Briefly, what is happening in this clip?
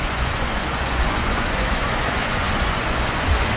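City street traffic: cars and vans running past at a junction as a steady low rumble.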